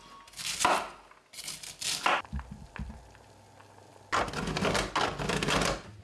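Kitchen prep on a wooden cutting board: a sharp knock about a second in and a few more about two seconds in, then about two seconds of rasping as food is grated on a stainless-steel box grater.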